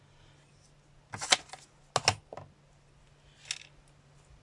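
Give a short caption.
A clear acrylic stamping block being lifted off the card and handled, giving a few light knocks and clicks against the desk.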